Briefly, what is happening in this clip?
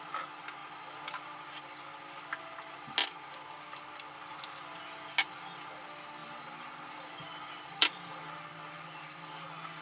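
Cut vegetable pieces dropping one by one into pans of water on a gas stove, with scattered clinks against the pans.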